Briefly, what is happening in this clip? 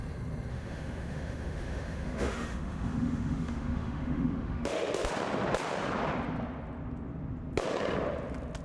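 A pack of Funke C firecrackers going off inside a metal cooking pot.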